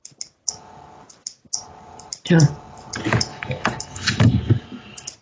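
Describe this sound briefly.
Computer keyboard and mouse clicking: a scatter of light clicks.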